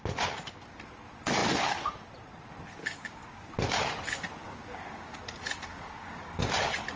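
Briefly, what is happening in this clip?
Shotgun shots, some fired singly and others in quick strings of several, with short pauses between strings.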